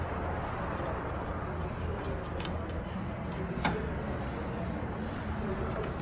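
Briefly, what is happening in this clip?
Ratchet and socket on a long extension working the mounting nuts of a newly fitted brake master cylinder: scattered metallic clicks and clinks.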